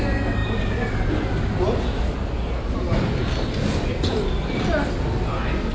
cologne -bonn, airport, check in - koeln-bonn, flughafen, check in
menschen und geräte am check in
project: social ambiences/ listen to the people - in & outdoor nearfield recordings